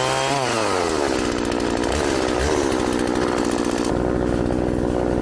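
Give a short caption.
Snowmobile engine running steadily.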